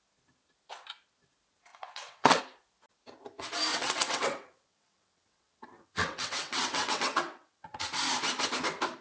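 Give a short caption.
Screws being handled.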